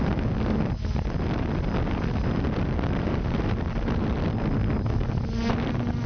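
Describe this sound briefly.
Multirotor drone's propellers and motors whirring, picked up by the drone's own on-board camera along with rushing wind noise.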